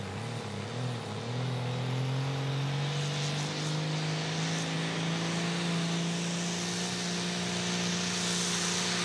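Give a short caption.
Modified Ford farm tractor's diesel engine running flat out under full load as it drags a tractor-pulling sled.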